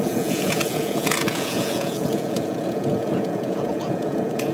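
Hot metal hissing and sizzling as it is quenched in a bucket of water, strongest in the first second and a half. Under it runs a steady mechanical drone.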